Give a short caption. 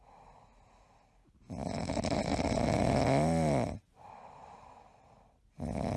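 Sleeping cat snoring.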